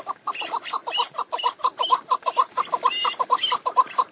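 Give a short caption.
Chukar partridges calling: a long run of rapid, rhythmic chuk notes.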